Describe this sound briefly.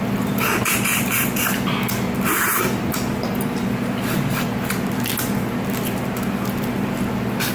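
Boiled crawfish being peeled and eaten by hand.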